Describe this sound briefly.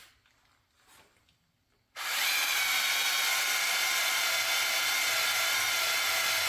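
Handheld electric drill boring a freehand hole into a centre-punched metal part.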